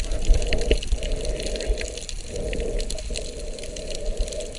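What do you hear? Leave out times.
Muffled underwater water noise, sloshing and bubbling in uneven surges, with a few sharp clicks.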